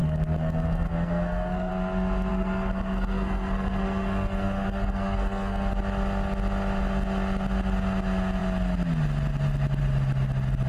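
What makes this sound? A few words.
scooter engine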